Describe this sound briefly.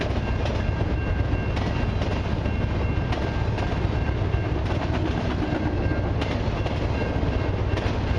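Freight cars of a long CN mixed freight train rolling past close by, boxcars and gondolas giving way to autorack cars: a steady, deep rumble of steel wheels on rail with a constant clickety-clack. A thin, steady high tone runs over the rumble.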